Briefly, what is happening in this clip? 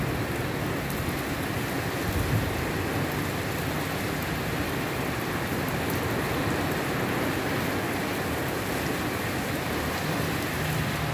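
Steady rain falling on a wet street, paving and puddles, with wind.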